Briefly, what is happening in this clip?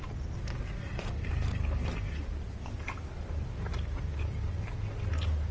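Fingers wiping and scraping the last curry off a nearly empty plate, with scattered small clicks and chewing mouth sounds, over a steady low hum.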